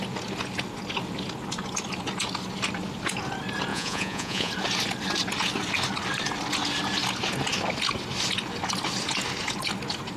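Close-miked chewing and biting by several people eating at once: a steady stream of small wet clicks and smacks, over a faint steady low hum.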